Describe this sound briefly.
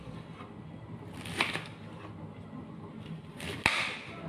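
Kitchen knife cutting through a cabbage onto a plastic cutting board: several sharp cuts at uneven intervals.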